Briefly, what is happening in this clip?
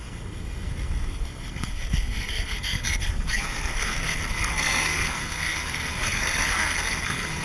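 Wind rumbling on the microphone.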